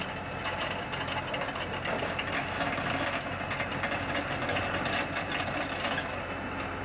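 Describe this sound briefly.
Flatbed tow truck's engine running steadily while its winch draws a wrecked Honda Civic hatchback up the tilted bed, the car's smashed body and front end giving irregular knocks and cracks.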